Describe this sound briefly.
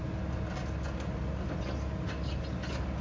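Water well drilling rig's engine running steadily, with scattered metallic clanks and knocks of drill pipe being handled.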